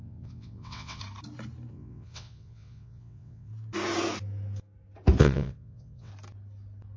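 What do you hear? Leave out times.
Stand mixer running.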